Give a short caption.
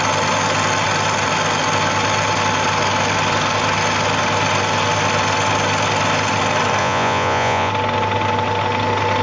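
Milling machine running a face mill through a roughing pass on a cast iron straight edge: a steady motor and gear whine over the cutting noise.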